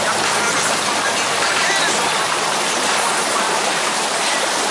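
Shallow rocky creek running steadily over stones.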